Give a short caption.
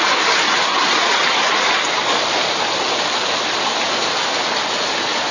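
Heavy rain pouring steadily in a thunderstorm.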